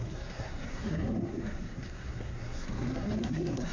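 Steady low rumble of wind and sea on a small boat, with faint murmured voices now and then.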